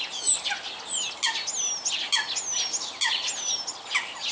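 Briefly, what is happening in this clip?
Common starling singing: a long rambling run of short whistles, many of them slurring downward, mixed with clicks.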